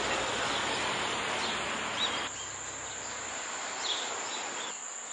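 Insects trilling in one steady, unbroken high-pitched tone, with a few faint short chirps over it. For the first two and a half seconds a broad rushing background noise sits underneath, then drops away suddenly.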